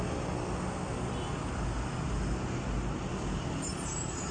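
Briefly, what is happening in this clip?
Diesel engine of a Sany SY215C crawler excavator running steadily as the machine tracks and turns on dirt, mixed with road traffic.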